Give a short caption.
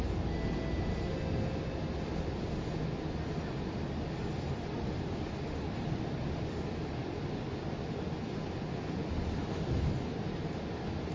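Inside a moving double-decker bus: steady low engine and road rumble that swells and eases a couple of times.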